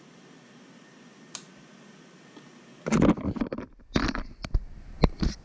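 Handling noise on the camera's microphone: loud rubbing, bumps and a few sharp knocks as the camera is picked up and moved in close to the work, starting about halfway through. Before that, only a faint steady hiss and a single click about one and a half seconds in.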